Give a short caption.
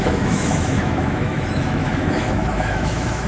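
Heavy diesel trucks running and moving close by, a steady low engine rumble.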